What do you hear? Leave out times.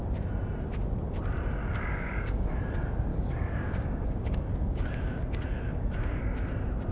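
Crows cawing faintly: a series of harsh caws, some in quick succession, over a low steady outdoor rumble.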